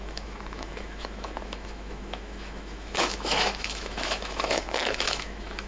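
Clear plastic shrink wrap crinkling and tearing as it is peeled off a cardboard box, with scattered crackles and a louder flurry of crinkling about halfway through.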